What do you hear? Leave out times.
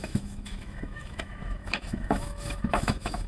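A long, thin wooden rolling pin (oklava) rolling and knocking on a wooden pastry board as a sheet of dough is rolled out, with a handful of irregular knocks.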